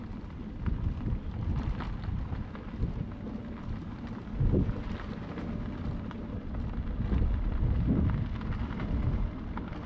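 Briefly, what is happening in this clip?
A scooter rolling over a bumpy crushed-stone path.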